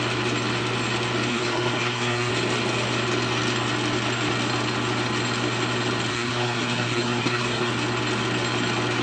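South Bend 13-inch metal lathe running at a steady speed, its motor and gear train giving a constant hum with a mechanical rattle over it.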